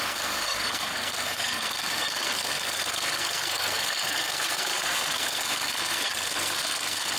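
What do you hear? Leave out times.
Tata truck's Cummins diesel engine idling steadily, kept running to circulate coolant during a coolant flush.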